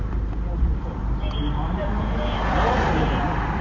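A vehicle passing by a stopped car: a rush of noise that swells and fades about three seconds in, over a steady low hum.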